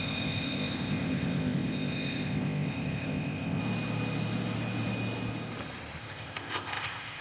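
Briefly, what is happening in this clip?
Boat engines running as boats pass through an inlet.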